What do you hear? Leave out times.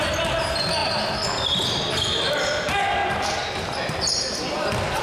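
Basketball being dribbled on a hardwood gym floor, with sneakers squeaking in short high chirps as players run and cut, the sound echoing around a large gymnasium.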